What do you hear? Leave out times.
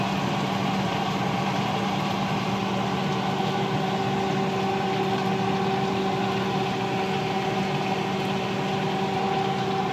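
Steady mechanical hum of a running motor, even in pitch and level throughout.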